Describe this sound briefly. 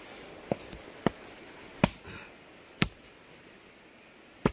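A large knife striking the head of a big catfish lying on sand.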